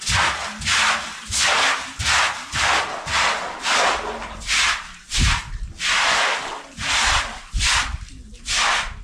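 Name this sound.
broom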